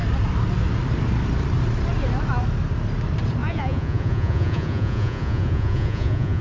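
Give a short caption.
Steady road traffic of motorbikes and cars passing on a busy city street, with voices talking close by.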